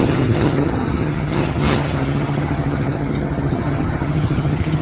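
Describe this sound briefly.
ATV and motorcycle engines.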